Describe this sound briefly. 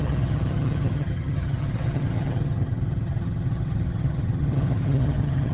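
A vehicle's engine running on the move at a steady pitch, with road and wind noise; the engine note shifts a few times.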